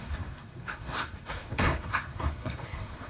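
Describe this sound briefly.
Cardboard and plastic packaging of a Pokémon card collection box being handled and opened: scattered knocks, scrapes and rustling.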